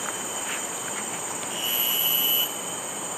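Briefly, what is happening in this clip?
Woodland insects droning steadily at a high pitch.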